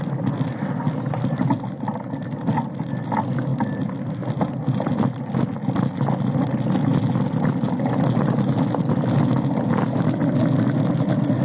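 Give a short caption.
Mountain bike riding over a rough dirt woodland trail: a continuous rumble of tyres on dirt and stones, with many small knocks and rattles from the bike.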